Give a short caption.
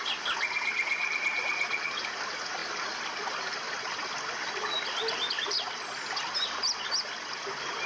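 Steady rush of a rocky stream's water with birds singing over it.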